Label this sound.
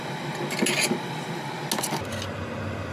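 kitchen sounds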